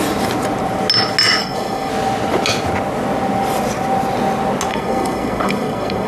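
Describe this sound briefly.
Hammer striking a rivet-setting tool on a copper rivet on a steel bench block.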